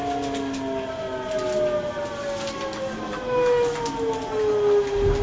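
Hankyu 8000 series train's Toshiba GTO VVVF inverter whining as the train slows, several tones falling steadily in pitch together. A low rumble rises near the end and is the loudest part.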